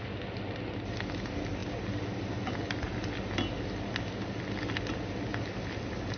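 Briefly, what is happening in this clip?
Sambousek pastries deep-frying in a pan of hot oil.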